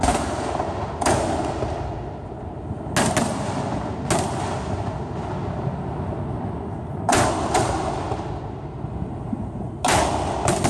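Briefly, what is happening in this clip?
Aerial firework shells bursting overhead.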